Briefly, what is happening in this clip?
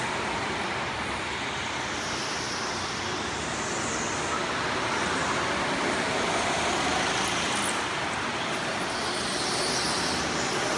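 Go-karts running laps on an indoor track: a steady wash of motor and tyre noise, with whines that rise and fall in pitch.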